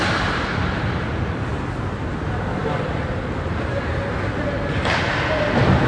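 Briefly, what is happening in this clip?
Ice rink ambience during an ice hockey game: spectators talking in the background, with occasional knocks from sticks, the puck and the boards.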